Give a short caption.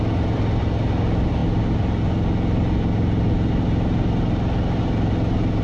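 Harley-Davidson Fat Boy Lo's V-twin engine running steadily at cruising speed, with the rush of wind and road noise over it.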